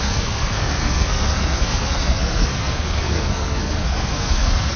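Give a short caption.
Wind rushing through a field of green barley and buffeting the microphone: a steady hiss with an uneven low rumble underneath.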